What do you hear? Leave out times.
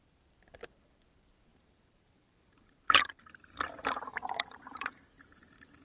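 Muffled water sounds heard through an underwater camera housing.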